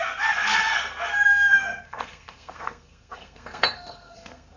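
A rooster crowing once, faintly, a single call of about two seconds. A single sharp click comes near the end.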